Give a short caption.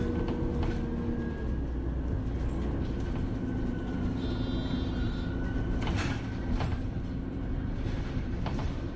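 MAN Lion's City hybrid city bus (Euro 6) running.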